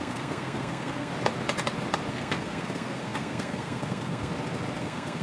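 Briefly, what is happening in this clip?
Steady rushing background noise of a commercial kitchen.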